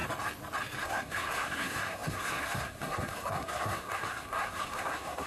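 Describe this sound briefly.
Silicone spatula stirring and scraping dry semolina, milk powder and coconut as they toast in a nonstick frying pan: a soft, irregular scratchy rustle.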